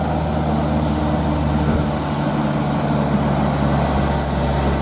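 Diesel engine of a loaded light dump truck pulling uphill with a steady low drone, its note shifting briefly about two seconds in. A steady high-pitched hiss runs underneath.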